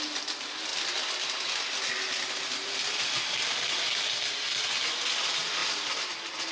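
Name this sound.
toy train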